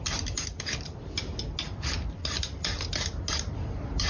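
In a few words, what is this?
vegetable peeler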